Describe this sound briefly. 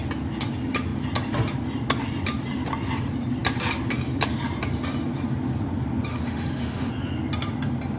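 Metal teppan spatulas scraping and clicking on a steel teppanyaki griddle as the rendered minced fat is scraped off the hot plate, with a few sharper clacks scattered through. A steady low hum runs underneath.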